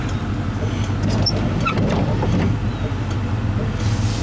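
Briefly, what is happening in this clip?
Car engine idling, a steady low hum heard from inside the cabin.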